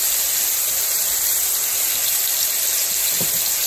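Steak, bell peppers and onions sizzling steadily in a frying pan, with one short louder noise near the end.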